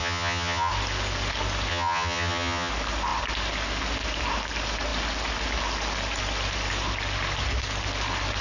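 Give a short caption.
Corn fritters deep-frying in hot oil: a steady sizzle with many sharp crackling pops.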